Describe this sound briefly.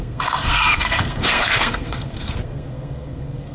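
Cardboard packaging and a hard plastic lightstick being handled: scraping and rubbing as the lightstick is slid out of its box tray and its plastic stand pulled free, with scattered clicks and knocks in irregular bursts.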